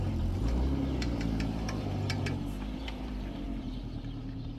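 A vehicle engine running, its pitch rising and falling every second or two as it revs, with a few faint ticks.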